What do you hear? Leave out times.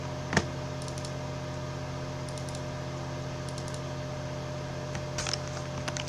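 Computer keyboard typing.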